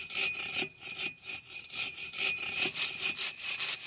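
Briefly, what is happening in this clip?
Hand saw cutting across a dry palm trunk in rapid scraping strokes, in two long stretches with a short break between.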